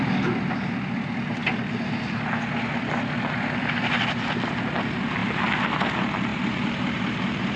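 Ford Super Duty pickup's Power Stroke diesel engine running steadily at low speed as the truck creeps over rough dirt. It gets louder near the end.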